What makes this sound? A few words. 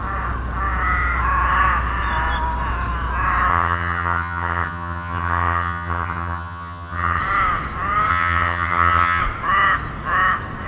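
bird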